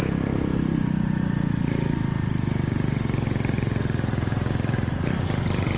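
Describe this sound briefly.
Honda Click 125i scooter's single-cylinder engine running steadily under load, climbing a steep hill with a passenger aboard. The engine note swells and eases a little with the throttle, over road and wind noise.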